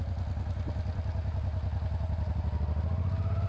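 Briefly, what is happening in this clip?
Honda Transalp XL700V's V-twin engine idling.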